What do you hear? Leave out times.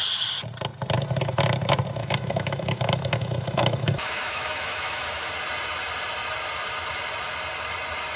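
Wet/dry shop vacuum running, its nozzle sucking leftover defrost water and debris from the freezer's drain pan under the evaporator coil. The sound drops out briefly a few times.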